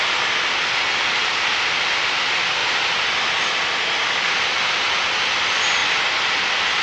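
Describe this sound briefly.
Steady, even rush of engine and airflow noise inside the cabin of a single-engine Piper PA-28 Warrior in flight, heard as a constant hiss.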